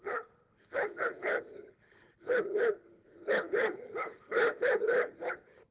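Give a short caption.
A dog barking over and over, in runs of quick barks separated by short pauses.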